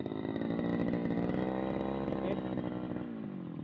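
Two-stroke brush cutter engine running at high revs as its blade sweeps through tall grass; the revs dip about three seconds in.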